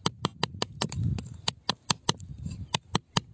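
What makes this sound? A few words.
clicking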